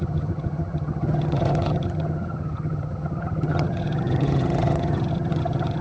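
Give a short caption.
Motorcycle engine running, heard from the rider's own bike, its pitch rising and falling again and again with the throttle over a rough road, with tyres and frame clattering over loose gravel.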